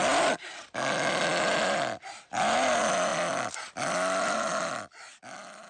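Snow leopard growling through a bared-teeth snarl in a run of loud, drawn-out calls: a short one, then three lasting about a second each, with short breaths between.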